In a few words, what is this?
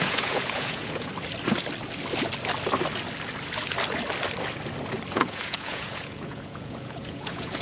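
shark splashing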